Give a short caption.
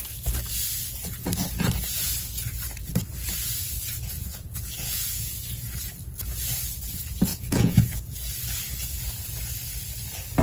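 Wet cloud slime being squished, folded and stretched by hand, giving faint, irregular sticky crackles and tearing sounds, with a few louder pops.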